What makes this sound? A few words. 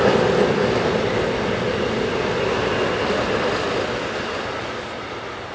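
train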